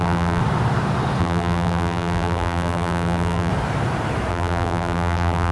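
Steady low rumble of road traffic, with cars passing over a distant grade crossing.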